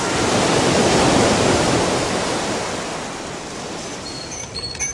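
Surf breaking: a rush of sea noise that swells about half a second in and fades away over the next few seconds. Short high bird chirps follow near the end.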